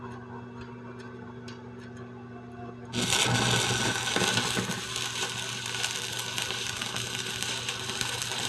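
Stick-welding arc from a 6013 electrode on steel angle iron: a dense crackling noise starts suddenly about two and a half seconds in, runs steadily for about six seconds, then cuts off as the rod is lifted.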